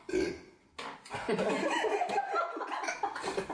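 A man coughing and laughing, his throat burning from a Carolina Reaper chili pepper he has just chewed, with a second man laughing along.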